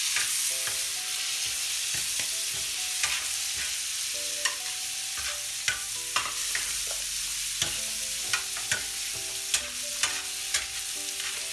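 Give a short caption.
Chopped tomatoes and mutton liver sizzling in oil and butter on a hot iron tawa, stirred with a metal spoon that clicks and scrapes against the griddle.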